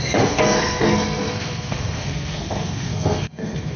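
Wooden spatula stirring and scraping mashed potato and spice paste around a frying pan, with a faint sizzle of the oil under it. A few scraping strokes fall in the first second, then the stirring and sizzle go on more softly and cut out briefly about three and a half seconds in.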